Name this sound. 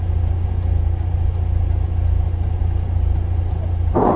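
car horn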